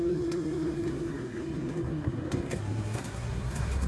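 Level crossing barrier mechanism humming steadily as the barriers rise, cutting off about two and a half seconds in with a couple of clicks; low car engine noise follows as traffic moves off.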